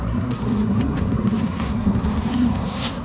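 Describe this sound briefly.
Dry twigs and grass crackling and rustling in scattered clicks as the forest floor is handled, over a steady, slightly wavering low drone and wind on the microphone.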